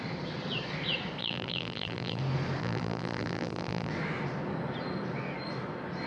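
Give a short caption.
Crows cawing now and then over steady outdoor background noise.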